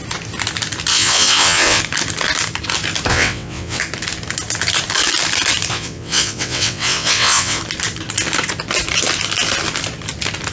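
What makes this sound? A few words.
pack wrapper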